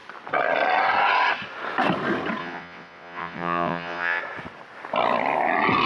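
Pigs grunting and squealing in three rough bursts, the first about half a second in and the last starting near the end.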